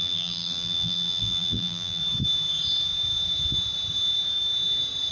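Insects keeping up a steady high-pitched chorus of several held tones, with a few soft low thumps, the strongest near the middle.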